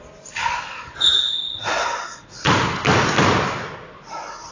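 Squash ball rally: several sharp impacts of the ball off racket strings and the court walls, each ringing briefly in the court. A squeak of a court shoe on the floor follows about a second in.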